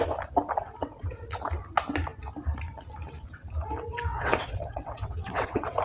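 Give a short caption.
Two people eating soft fried eggs by hand: irregular, faint wet chewing and lip-smacking sounds.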